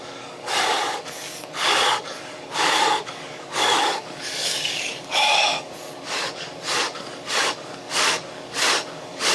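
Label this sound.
breathing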